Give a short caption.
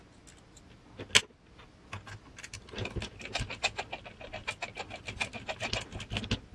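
Small screws being turned with a hand hex driver into the metal chassis rails of a 1/10 RC crawler kit, with scattered clicks and light metal clinks as parts and tool are handled.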